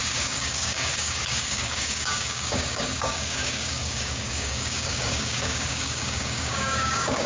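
Eggplant frying in sauce in a steel wok, with a steady sizzle. A metal ladle scrapes and clinks against the wok as it stirs, and a cluster of louder scrapes near the end rings.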